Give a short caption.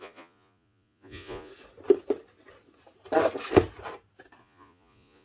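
Rustling and scraping of carded toy cars in plastic blister packs being handled and pulled from a cardboard box.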